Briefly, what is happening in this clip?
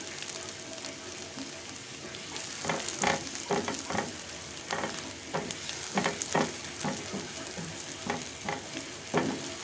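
Sliced shallots, garlic and red chili sizzling in oil in a pan as they are sautéed until wilted and fragrant. A silicone spatula stirs them with frequent, irregular scrapes and taps against the pan.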